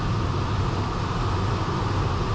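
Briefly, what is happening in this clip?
Steady rush of air around a DG303 glider's canopy, heard from inside the cockpit, low and dense.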